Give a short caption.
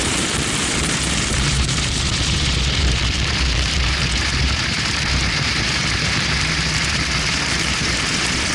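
Heavy wind rush on an outside-mounted action camera on a BMW 1M at track speed, with the car's engine and tyres droning low underneath.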